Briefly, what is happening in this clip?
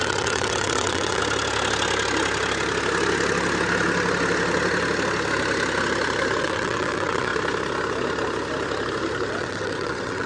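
Powertrac Euro 50 tractor's diesel engine running steadily at about 1500 rpm in low third gear, pulling a 6-foot rotavator that churns through flooded paddy mud.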